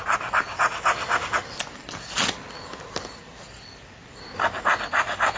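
Scratch-off lottery ticket being scratched with the tip of a pen: quick runs of short, faint scraping strokes that pause about halfway through and start again near the end.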